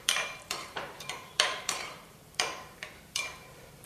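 Steel spoon stirring yogurt raita in a glass bowl, clinking against the glass about twice a second with short ringing taps.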